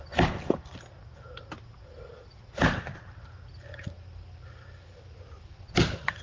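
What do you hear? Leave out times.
Axe chopping into a box elder log.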